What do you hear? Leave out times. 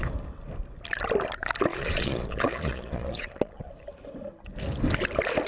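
Water splashing, sloshing and gurgling close to a camera as snorkelers swim hard at the surface, fins kicking, the camera dipping in and out of the water. The sound comes in irregular loud surges.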